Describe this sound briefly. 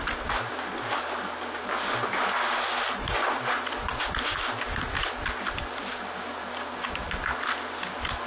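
Slow, irregular typing on a computer keyboard, one key click at a time, over a steady background hiss.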